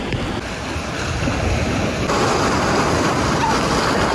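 Ocean surf washing and breaking around a wader in shallow water, with wind on the microphone. The rush of water gets louder a little past halfway and cuts out for an instant near the end.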